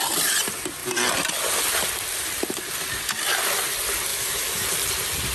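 Hot Coca-Cola glaze sizzling in a wok with a steady hiss, while a wire spider strainer and a metal ladle clink and scrape against the wok as the fried chicken wings are scooped out. A low rumble comes near the end.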